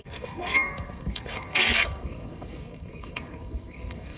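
Night-time outdoor ambience: short rising chirps from small animals repeat a couple of times a second, with a brief loud noisy burst about two seconds in.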